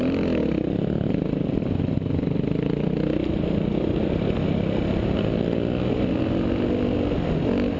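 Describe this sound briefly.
Honda sport quad's engine running hard under load on a sandy dune climb, its pitch rising and falling as the throttle changes, heard from onboard over a dense rush of wind and ground noise.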